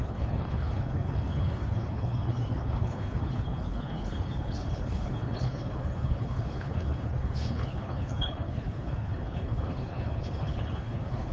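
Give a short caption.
Outdoor ambience: a steady low rumble with scattered faint clicks and a few brief high chirps.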